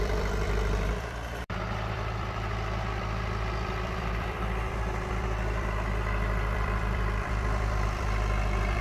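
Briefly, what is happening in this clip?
Heavy construction machine's diesel engine running steadily at a low, even pitch.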